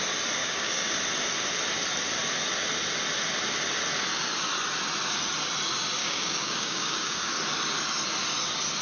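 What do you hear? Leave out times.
Gas torch flame burning with a steady rushing hiss as it preheats a cast iron casting for a braze repair.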